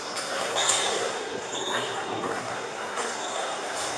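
Scattered sharp clicks of celluloid table tennis balls bouncing on tables and bats around a sports hall, each with a short ping, over a faint background murmur.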